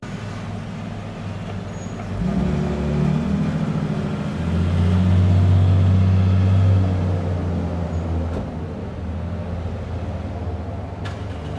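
A motor vehicle's engine running on the street, a low steady hum that grows louder about two seconds in, is loudest midway, then slowly fades as it passes.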